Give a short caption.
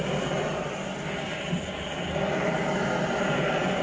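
Steady noise of a handheld butane blowtorch flame burning, played over the skin of a buffalo foot to singe off the hair.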